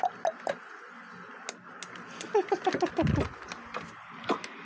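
A small child making short mouth sounds: a few sharp clicks, then a quick run of short high chirping notes that fall in pitch, and another click near the end.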